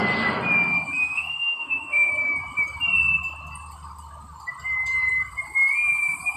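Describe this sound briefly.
Rock-crushing plant machinery running with a low steady hum.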